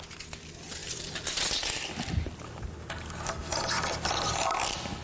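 Utility knife cutting across uniaxial geogrid laid over a 2x4: irregular scraping crackles and snaps as the blade draws through the grid strands, loudest about one and a half seconds in and again around three and a half to four and a half seconds in.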